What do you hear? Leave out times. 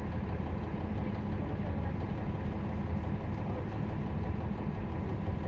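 A 2011 NABI 416.15 transit bus's Cummins ISL9 diesel engine running steadily, heard from inside the bus.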